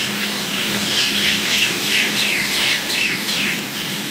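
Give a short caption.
A large flock of wild parrots flying overhead.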